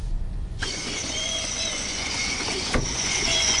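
Low rumble of a car moving slowly, cutting off abruptly less than a second in. Then a steady high hiss with a few faint brief tones and a single sharp click about three seconds in.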